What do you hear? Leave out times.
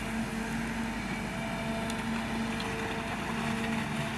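Heavy diesel earthmoving machinery running steadily under load.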